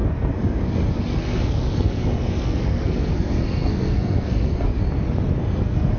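Car driving on city roads, heard as a steady rumble of wind on the microphone mixed with road and traffic noise.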